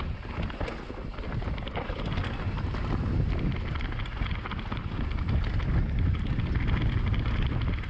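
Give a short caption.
Wind rushing over a helmet-mounted camera's microphone during a fast mountain-bike descent, mixed with the constant clatter and rattle of an NS Define enduro bike's tyres and frame over a rough trail.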